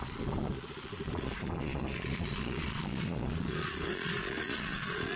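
KTM Duke motorcycle engine running as the bike rolls past, with some clatter. Near the end the engine is revved up and back down, in a wheelie attempt that does not lift the front wheel.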